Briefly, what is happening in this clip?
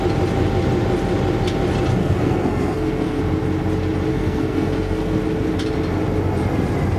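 Inside the cab of an EMD FP7 diesel locomotive under way: its 567 two-stroke diesel runs steadily over the noise of the wheels on the rails.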